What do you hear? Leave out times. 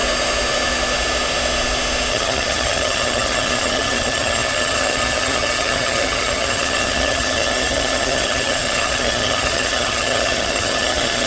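NETTA heat gun running steadily, blowing hot air with an even fan-motor whine as it shrinks a heat-shrink crimp butt connector onto a cable.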